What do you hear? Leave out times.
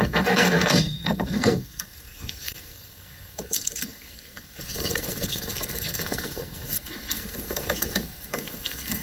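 Objects being handled: scattered knocks, clicks and rustling.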